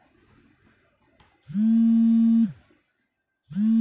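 Two loud buzzing tones of steady pitch: the first about a second long, the second shorter and cut off sharply.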